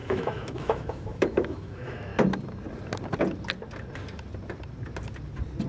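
Scattered clicks and knocks of a mains power cord being handled and its plug pushed into the power socket on the back of a CRT monitor's plastic case.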